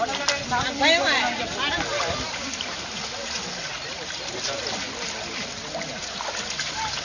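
Several voices and a laugh early on, then a steady wet sloshing and squelching of many feet walking through mud and shallow water.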